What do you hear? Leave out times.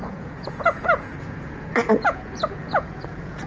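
Domestic chickens clucking and calling in short, scattered notes.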